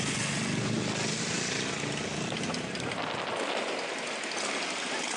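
Motorcycle engine running with a low rumble that fades out about three seconds in, leaving steady outdoor hiss and a few light clicks.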